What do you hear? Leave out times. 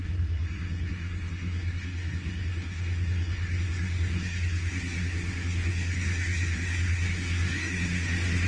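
Two KCSM diesel-electric road locomotives, 2088 leading and 2068 trailing, working under load as the train climbs the line.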